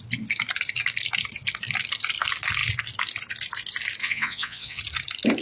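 Beer-battered fish frying in hot oil on a camping gas stove: faint, dense crackling and spitting.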